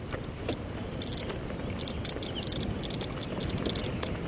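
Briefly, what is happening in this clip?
Bicycle rolling over a rough dirt track: a steady rumble of tyres and wind on the microphone.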